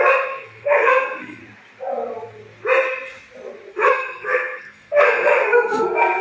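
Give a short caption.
Dogs in a shelter kennel barking repeatedly, about a dozen short barks in quick succession.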